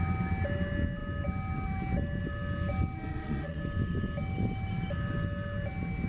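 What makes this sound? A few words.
crossing alarm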